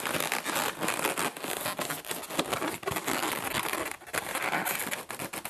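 Inflated latex twisting balloons rubbing and squeaking against each other as a gray 260 balloon is pushed through the middle of a four-bubble cluster, a dense run of short, sharp rubs and squeaks.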